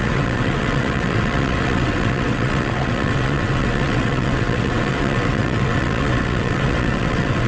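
2003 Ford Thunderbird's 3.9-litre V8 idling steadily with the air-conditioning compressor engaged.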